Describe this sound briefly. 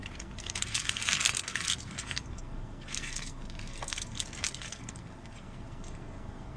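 Eating sounds: a hamburger being chewed close to the microphone while its paper wrapper crinkles in the hands, in irregular bursts of crunching and rustling.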